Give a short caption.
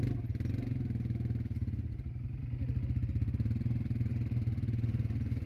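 ATV engine running under the rider as it drives, its note rising and easing with the throttle.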